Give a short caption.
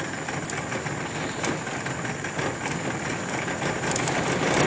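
A boat motor running steadily at idle.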